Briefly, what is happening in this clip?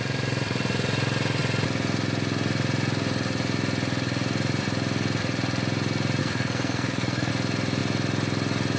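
1980 Honda Chaly CF50's 49 cc four-stroke single-cylinder engine running at a steady idle.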